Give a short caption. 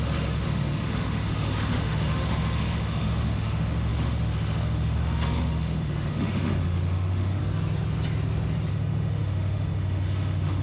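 Pickup truck engine running steadily under load while towing a heavy steel land plane over a dirt road, its note shifting a few times, with the rough scrape of the steel frame dragging through the dirt underneath.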